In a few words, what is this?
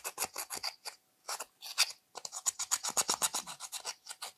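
eyeshadow scraping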